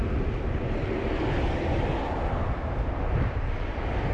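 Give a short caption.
Wind buffeting the microphone while riding, with road traffic going by.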